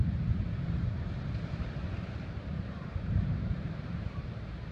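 Wind buffeting the microphone with a low, gusting rumble, over a steady hiss of surf on the beach.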